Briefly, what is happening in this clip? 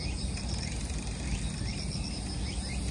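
Outdoor ambience: high insect calls pulsing at an even rhythm over a steady low rumble.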